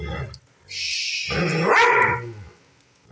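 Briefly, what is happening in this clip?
Husky-type dog barking in pitched, talking-style calls, demanding a walk.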